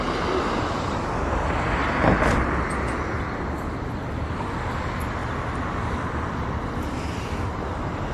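Steady road traffic noise, with a single knock about two seconds in.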